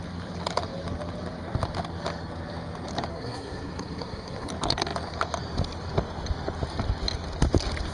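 Camera handling noise: irregular rubbing, clicks and knocks as the handheld camera is moved against skin and the plastic kayak deck, busier and louder in the second half, over a low steady hum.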